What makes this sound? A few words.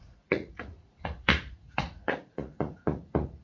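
footsteps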